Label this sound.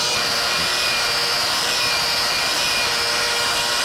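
angle grinder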